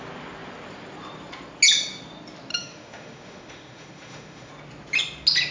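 Lovebirds giving short, shrill chirping calls: a loud one about two seconds in and a weaker one just after, then two more in quick succession near the end, over a steady low background hiss.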